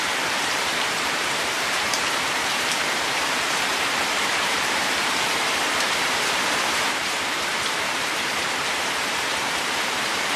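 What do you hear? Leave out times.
Steady rain falling on leafy plants: an even, unbroken hiss.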